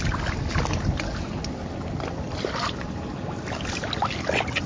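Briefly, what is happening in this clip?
Hands squelching and sloshing through wet mud and shallow water.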